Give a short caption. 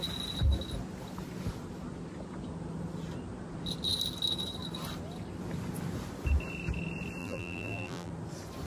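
Fishing boat's motor humming faintly and steadily while trolling, with two soft knocks on the deck and three brief high-pitched tones.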